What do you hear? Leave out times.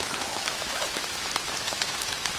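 Steady rain falling in woodland, with many sharp individual drop hits.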